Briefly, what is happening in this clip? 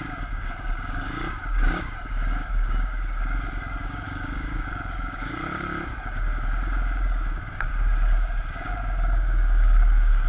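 A 160 cc pit bike engine revving up and down as the bike is ridden through mud, with the pitch rising and falling repeatedly.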